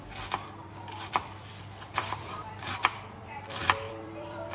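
Kitchen knife slicing through half an onion on a plastic cutting board, each cut ending in a sharp tap of the blade on the board, five times about a second apart.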